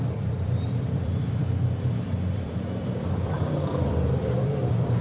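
LMP3 prototype's V8 engine running at low revs down the pit lane, a steady low rumble.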